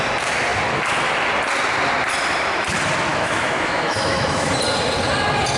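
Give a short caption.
Indoor volleyball play echoing in a large gymnasium.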